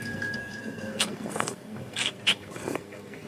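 Soft sipping and mouth sounds as two people taste a gin and tonic: a few faint, short slurps and lip smacks.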